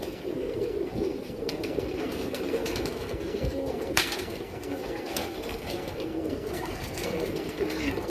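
Pigeons cooing continuously in a loft, a steady low warble. A few sharp clicks sound over it, the loudest about four seconds in.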